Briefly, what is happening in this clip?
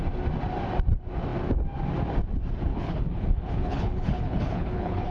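Autorack freight cars of a long train rolling slowly past: a steady rumble of steel wheels on the rails.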